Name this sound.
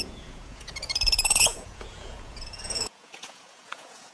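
monkey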